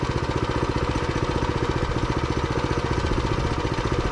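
Small dirt bike engine idling steadily, an even, rapid putter with no revving.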